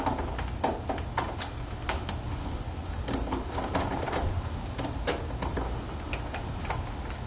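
Screwdriver working the machine screws of a door knob lockset, with irregular light metallic clicks, a couple a second, as the screws are loosened and the knob assembly reset to free a binding latch.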